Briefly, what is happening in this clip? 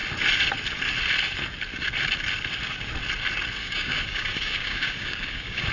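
Skis sliding and turning over packed, groomed snow, a continuous hissing scrape with a few sharp clicks, mixed with wind on the microphone.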